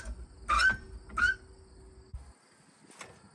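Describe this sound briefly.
Irregular sharp metal knocks and clanks as a trailer torsion axle with its hub and brake drum is shifted into position on a floor jack under the camper frame, with insects chirping steadily in the background.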